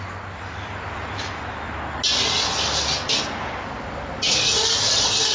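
A metal spatula knocks against a steel wok a little over one and a half seconds in, then scrapes and swirls through hot melted lard. It comes in two bursts of hiss.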